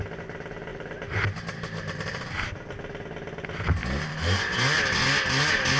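Ski-Doo 583 snowmobile's two-stroke twin running steadily at low revs, then blipped up and down in about four quick revs about four seconds in. The engine is being revved to test a fresh carburettor adjustment.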